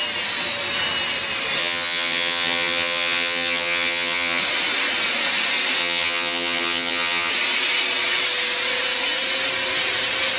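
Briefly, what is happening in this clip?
Beriev Be-200 amphibious aircraft's two turbofan engines running steadily as it taxis.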